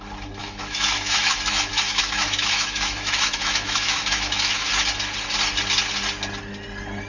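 Washing machine running, heard from inside the drum: a steady motor hum under a dense rattling as the drum turns. About six seconds in, a whine rises in pitch as the motor speeds up.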